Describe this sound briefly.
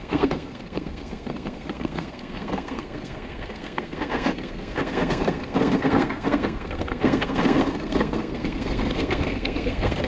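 Trek Roscoe 7 hardtail mountain bike rolling downhill on a grass and gravel trail: tyres crunching over stones, the bike rattling and clattering, with wind on the microphone.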